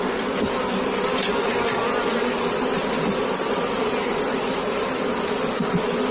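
Honeybees buzzing steadily around an opened hive as its frames are inspected, with a few faint clicks.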